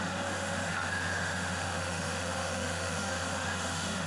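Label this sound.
excavator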